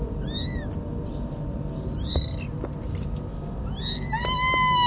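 Young kittens mewing: short high-pitched mews about half a second, two seconds and four seconds in, then one long drawn-out mew near the end.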